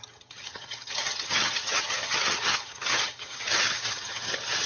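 Thin clear plastic bag crinkling in irregular bursts as it is pulled off a camera lens by hand.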